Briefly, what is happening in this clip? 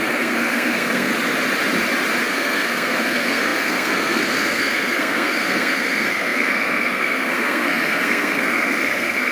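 Rain falling steadily on foliage, a constant even hiss.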